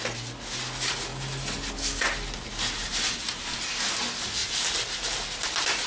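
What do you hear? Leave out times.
Hands handling a brushless motor in its plastic packaging: crinkling plastic with many irregular small clicks and taps.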